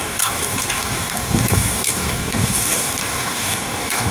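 A handful of sharp, irregular clicks and a couple of soft knocks as a rider handles the controls of a parked motorcycle whose engine is not running.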